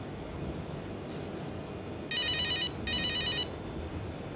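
Telephone ringing in a double-ring pattern: two short trilling rings close together, about halfway through, over a steady background hiss.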